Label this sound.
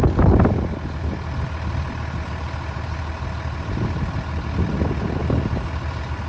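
truck engine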